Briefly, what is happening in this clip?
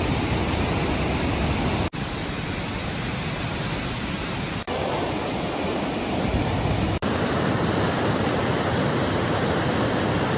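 Rhine Falls' rushing water.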